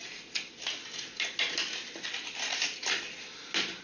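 Irregular clicks, snaps and rustles of packaging as a smartwatch and its strap are pulled free of a black box insert, with several sharp clicks spread through it.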